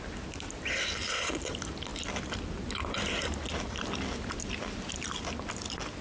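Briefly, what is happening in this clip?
Close-miked eating of noodles with chicken and snow fungus.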